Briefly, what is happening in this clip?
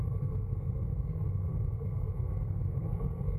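Steady low rumble of wind on the microphone and tyre noise on tarmac, picked up by a camera mounted on a road bike's handlebars while riding along at speed.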